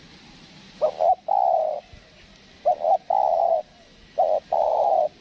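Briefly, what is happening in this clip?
Spotted dove cooing.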